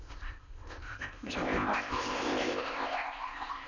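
Toilet flushing: a rush of water that starts about one and a half seconds in, swells quickly, then slowly dies away.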